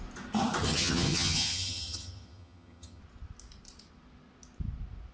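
Semi-automatic pneumatic pouch filling and sealing machine cycling: a loud hiss of air starts about half a second in and dies away over about a second and a half. A few light mechanical clicks follow.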